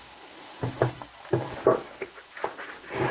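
Cardboard album packaging handled on a wooden desk: several light knocks and taps, the loudest about one and a half seconds in, then a short rustling slide of card against card as the album is worked out of its sleeve.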